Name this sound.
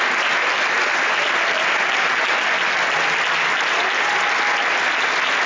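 applause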